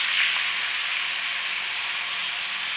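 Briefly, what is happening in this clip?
Onion and green-chilli paste sizzling loudly as it fries in hot ghee in a kadai.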